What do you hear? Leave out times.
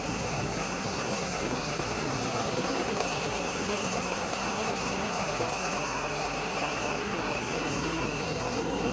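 Diesel train running.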